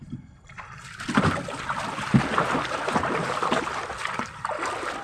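Water splashing and sloshing against a small outrigger fishing boat, starting about a second in, with many small knocks and clicks through it.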